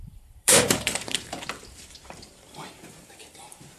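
Bow shot on impala at a waterhole: a sudden loud crack about a second in, then a rapid scatter of hoof clatter and splashing as the herd bolts, dying away over the next second or two.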